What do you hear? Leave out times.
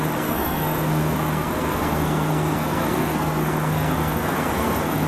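Diesel engines of a KiHa 66 series railcar idling at the platform.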